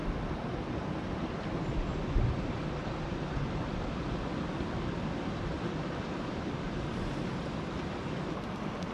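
Steady rushing of flowing water, with one low thump about two seconds in.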